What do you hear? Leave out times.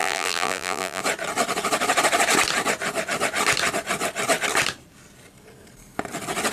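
Aboriginal clapping boomerangs played as percussion.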